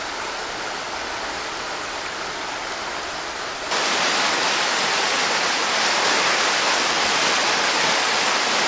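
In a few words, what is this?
floodwater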